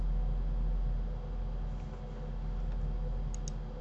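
Computer mouse clicking: one click just after the start and a quick pair of clicks about three and a half seconds in, over a low steady hum.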